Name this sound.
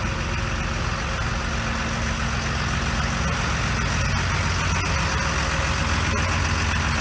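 fire engine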